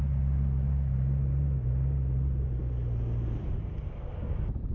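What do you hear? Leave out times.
Lifted Nissan Patrol superjeep wading through a river: water rushing and spraying against the body and wheels over the engine, with wind buffeting the microphone.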